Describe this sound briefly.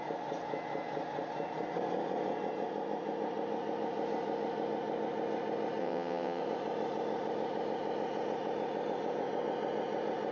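Sound module of a radio-controlled Scania model truck playing a diesel engine sound through its small loudspeaker.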